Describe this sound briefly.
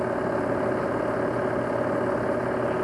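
Film projector running, a steady mechanical hum with several constant tones and no change in speed or level.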